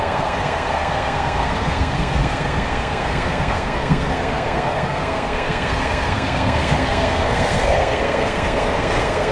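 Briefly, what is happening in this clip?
Inside a Czech Railways Bd264 passenger coach running at speed on rough jointed track: a loud, continuous rumble and rattle from its Görlitz V bogies, with clickety-clack over the rail joints. The bogies are worn, long overdue for maintenance, and their brake rigging bounces and clatters, which makes the ride very noisy.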